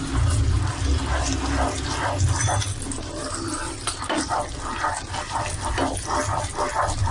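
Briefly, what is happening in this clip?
Thick sugar syrup bubbling at a boil in a pan as it starts to turn to caramel, with a wooden spatula stirring and scraping through it. A few sharper knocks of the spatula against the pan stand out. Faint.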